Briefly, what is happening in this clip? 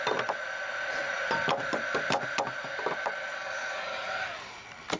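Paslode cordless gas framing nailer driving 3-inch nails into treated 2x6 floor joists: a series of sharp shots and wooden knocks, with the tool's fan whirring steadily between them.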